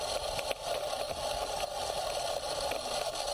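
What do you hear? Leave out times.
Motor of a small off-road ride-on running under way, its pitch rising and falling as it speeds up and slows, over a steady rattling and scraping as the ride crosses rough dirt and grass.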